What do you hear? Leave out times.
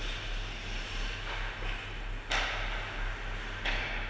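Ice hockey play on rink ice.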